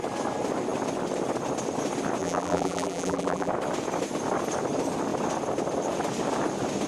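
Running noise of a metre-gauge passenger train, heard from an open window of a moving coach: a steady rolling rumble mixed with rushing air.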